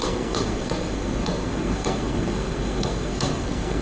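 Chalk on a blackboard while words are written: faint, irregular ticks and taps as the chalk strikes and lifts for each letter.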